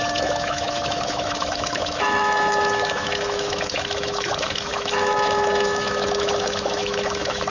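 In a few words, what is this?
church bell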